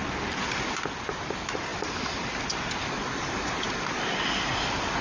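Steady rushing of a river's flowing water, with a few light clicks and taps about a second or two in.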